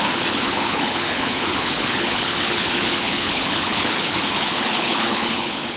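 Steady hiss of car tyres on a wet road as traffic passes; it fades out near the end.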